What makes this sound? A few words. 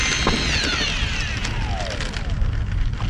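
ducted fan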